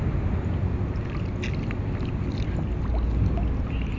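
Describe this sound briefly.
Water sloshing and gurgling around a wading angler, over a steady low rumble.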